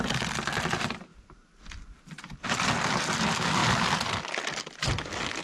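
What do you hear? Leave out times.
Shelled corn poured from a bag into a deer feeder, heard as two long rushing pours of kernels.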